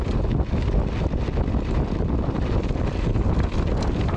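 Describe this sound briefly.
Wind rushing over an action camera's microphone during a downhill mountain-bike ride, mixed with tyre noise on the dirt trail and the bike's rattle over bumps.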